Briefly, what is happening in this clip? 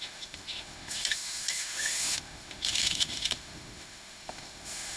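Cordless drill driving screws into timber in several short bursts, with a wavering motor whine, between sharp knocks and clatter of wood and tools.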